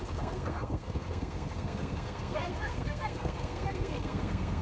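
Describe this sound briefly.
A boat's engine running steadily under way, a deep continuous drone, with brief scattered voices over it.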